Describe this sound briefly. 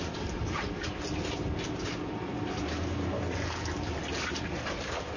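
Wet crunching and squelching of footsteps on a muddy gravel road, with scattered irregular clicks over a steady wet hiss.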